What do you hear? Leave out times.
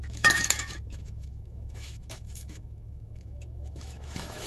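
Metal hand tools and sockets clinking and rattling as they are handled, in scattered sharp clinks over a low steady hum.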